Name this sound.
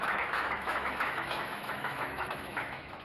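crowd applause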